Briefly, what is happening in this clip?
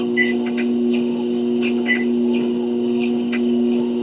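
Treadmill motor running with a steady hum, with light, regular footfalls on the moving belt.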